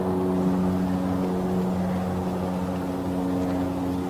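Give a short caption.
Steady low machine hum, several pitches held at once.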